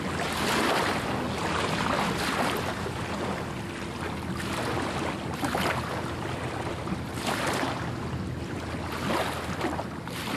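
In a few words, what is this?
waves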